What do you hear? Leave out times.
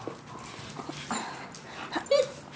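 A long-haired German Shepherd mouthing and tugging at a rubber squeaky toy.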